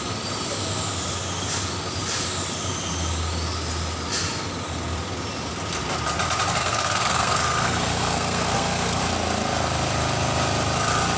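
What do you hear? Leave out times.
Small stationary engine driving a self-priming centrifugal water pump.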